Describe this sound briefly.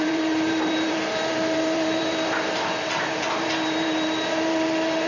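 Vacuum cleaner running steadily: a constant motor hum holding one pitch over an even hiss.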